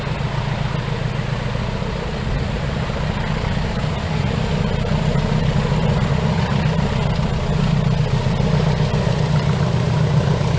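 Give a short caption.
Class 20 diesel locomotives, English Electric 8SVT engines, working in multiple with a deep, steady engine drone as they approach and pass.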